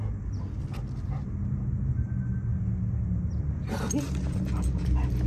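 A dog gives a brief whine about four seconds in, over a steady low hum.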